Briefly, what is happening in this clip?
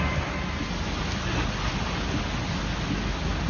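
Heavy typhoon rain, an even, unbroken hiss at a steady level.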